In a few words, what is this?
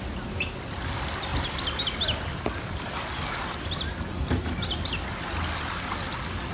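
sandpiper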